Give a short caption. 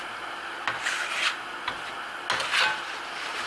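A rag rubbing wax over a Venetian plaster board, a steady soft rubbing.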